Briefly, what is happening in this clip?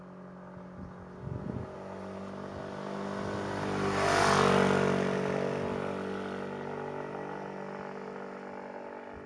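A motorcycle approaching from behind and passing.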